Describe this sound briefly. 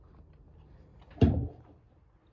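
Clicks and clinks of tools and metal parts being handled.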